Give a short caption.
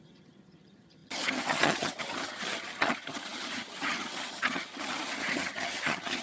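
A hand stirring and crumbling damp, dark groundbait in a plastic bucket: a gritty rustling and crunching with many small clicks.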